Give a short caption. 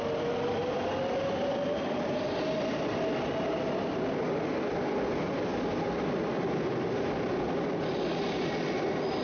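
Metro de Madrid Line 10 train running through the station.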